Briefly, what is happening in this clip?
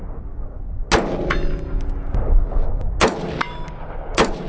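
A 10.5-inch 5.56 AR pistol firing, with hit steel targets ringing.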